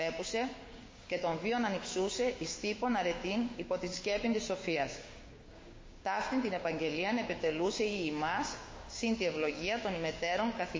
Philological Oath. Aristoteles University Thessaloniki - Aristoteles University Thessaloniki
Philological oath at the capping of the Italian language & philology faculty at the Aristoteles University Thessaloniki